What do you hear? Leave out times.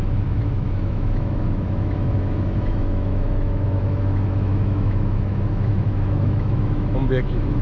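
Ford Ka's 1.0-litre three-cylinder engine heard from inside the cabin, running hard at high revs under acceleration, over steady road and tyre noise.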